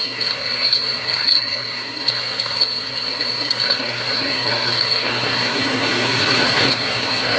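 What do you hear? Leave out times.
Small benchtop metal lathe running, facing off an aluminium workpiece: a steady high-pitched whistle from the cut over the motor's hum.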